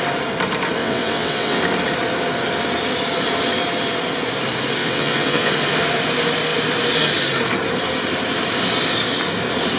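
Off-road vehicle's engine running with a steady drone.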